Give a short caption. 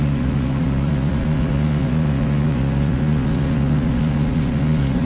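Steady electrical mains hum picked up through the microphone and sound system, a low buzzing drone of several fixed tones over faint static.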